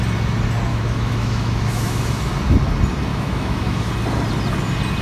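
Steady low engine hum, with a single thump a little under three seconds in.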